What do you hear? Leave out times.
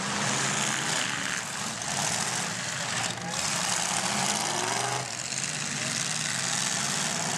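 Several demolition derby cars' engines running and revving as they drive into each other, over a steady wash of noise.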